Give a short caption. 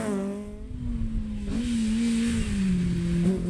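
Historic rally cars driven hard one after another, their engines revving up and dropping back with each gear change. The sound breaks off abruptly between passes.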